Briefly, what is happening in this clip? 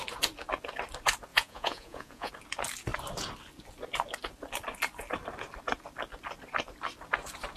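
Close-miked chewing and biting into a slice of pizza: a steady run of irregular clicking mouth sounds.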